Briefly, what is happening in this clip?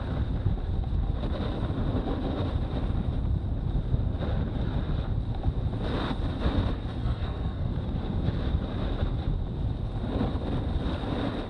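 Wind rushing over the microphone, mixed with the scraping of a snowboard over snow during a downhill run.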